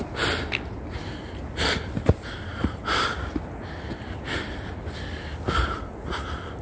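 A hiker's hard breathing while climbing a steep rocky trail, one breath about every second and a quarter, with a sharp knock about two seconds in.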